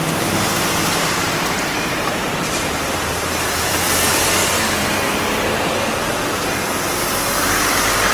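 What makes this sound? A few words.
train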